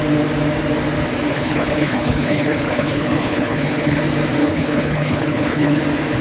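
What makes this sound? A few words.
parakeet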